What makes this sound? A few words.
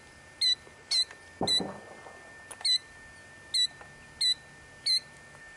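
killdeer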